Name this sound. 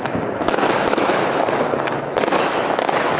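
fireworks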